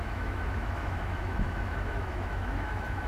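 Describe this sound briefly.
GT22 diesel-electric locomotive approaching slowly with its engine running: a steady low rumble that grows louder as it draws near.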